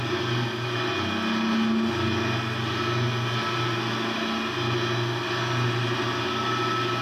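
Ghost box radio giving out steady static with a low hum, the hum's pitch shifting every second or so as the box scans.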